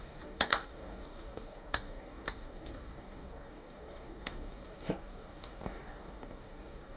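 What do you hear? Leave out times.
Close-up chewing of a mouthful of Nongshim Chapaghetti black-bean instant noodles, with irregular wet mouth clicks and smacks. A low steady hum sits underneath.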